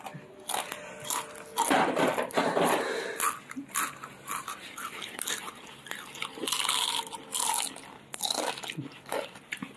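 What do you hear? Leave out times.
Crisp, spicy Jolochip chips being bitten and chewed close to the microphone: irregular crunches, some loud and some soft.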